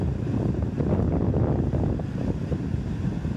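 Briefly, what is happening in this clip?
A line of heavy diesel trucks, dump trucks and semi tractors, rolling past with their engines running, under a steady rumble of wind buffeting the microphone.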